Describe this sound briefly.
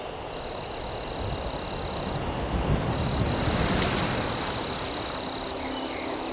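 Insects chirping in a fast, even pulsing trill over a steady high hiss.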